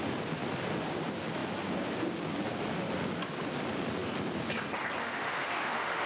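Audience applauding steadily, a dense even clatter.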